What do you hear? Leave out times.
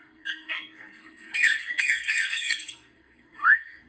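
African grey parrot calling: a run of harsh squawks and screeches.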